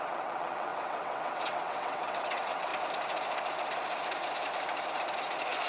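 Concrete mixer truck's engine running steadily, with a fast rattling joining in from about one and a half seconds in.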